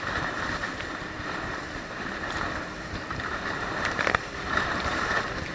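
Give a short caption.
Steady rush of water and wind past a banana boat towed at speed across the sea, with a faint low hum running underneath.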